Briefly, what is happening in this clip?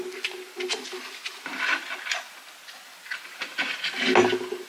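Handling of a Nitecore NSC10 plastic shoulder clip and its small clip-on light in gloved hands: clusters of small plastic clicks and snaps mixed with rubbing and rustling.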